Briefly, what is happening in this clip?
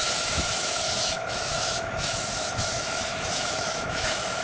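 Sandpaper held by hand against a turned wooden piece spinning on a wood lathe: a loud, even hiss broken by short gaps as the paper lifts off, over the lathe motor's steady whine.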